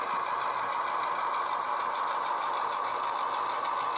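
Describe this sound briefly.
Model Class 141 diesel locomotive's LokSound V5 DCC sound decoder playing a diesel engine sound through its sugar cube and bass speakers as the loco runs.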